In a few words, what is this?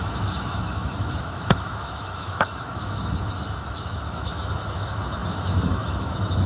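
thunder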